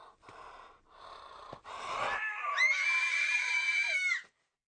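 Three short, rasping, wheezing breaths, then a loud, high-pitched scream lasting about two seconds that cuts off abruptly.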